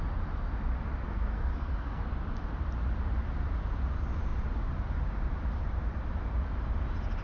wasteland by train tracks. Passing train. ambience. Soundfield Mic (ORTF decode from Bformat) Binckhorst Mapping Project
Komeetweg, Laak, The Netherlands, 28 February, 12:35